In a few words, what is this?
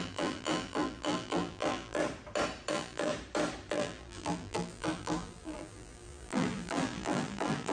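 hammer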